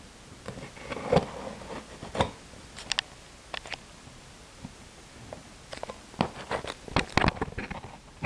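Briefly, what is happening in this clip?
Hands opening a sealed cardboard parcel: scattered scrapes, crinkles and sharp clicks of the packaging being pulled and torn.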